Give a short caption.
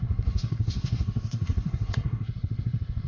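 Gasoline chainsaw cutting a large white pine log, running loud and steady at high speed.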